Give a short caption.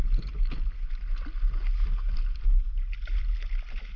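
Speckled trout thrashing and splashing at the water's surface beside a kayak as it is played in and netted, over a steady low rumble.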